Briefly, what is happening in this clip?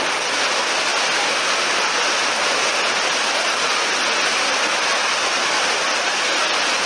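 Artificial wave pool's machine-made waves breaking and churning, a steady loud rush of splashing water.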